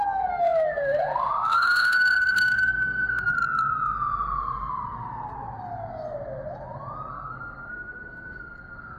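Emergency vehicle siren on a slow wail: each cycle climbs quickly and then slides slowly down over about five seconds, repeating twice. It is loud at first and grows steadily fainter.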